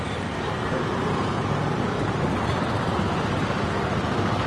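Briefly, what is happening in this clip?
Steady hum of road traffic.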